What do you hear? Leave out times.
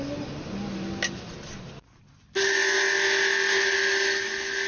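A felt marker squeaks on tyre rubber.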